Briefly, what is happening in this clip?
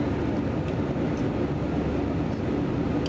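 Airbus A320 cabin noise in flight, heard inside the cabin next to the wing: a loud, steady rush of turbofan engine noise and airflow with a few faint steady tones running through it.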